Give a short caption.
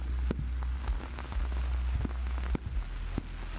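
Aerial fireworks display: a dense, continuous barrage of shell bursts and crackling over a steady deep rumble.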